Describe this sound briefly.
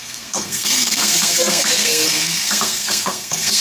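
String beans and pork sizzling in a hot stainless pan with soy sauce just added, a black plastic slotted spatula stirring and scraping, clicking against the pan.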